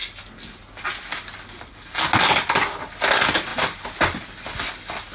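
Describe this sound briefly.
Bubble wrap crinkling and rustling as it is pulled and torn open, in irregular bursts.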